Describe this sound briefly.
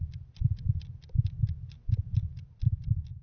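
A mechanical appliance timer dial is wound with a brief scraping turn.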